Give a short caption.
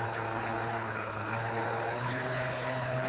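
RC model boat's motor running steadily under way.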